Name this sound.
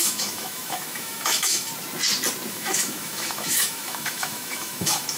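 lollipop sucking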